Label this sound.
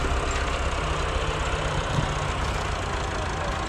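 engine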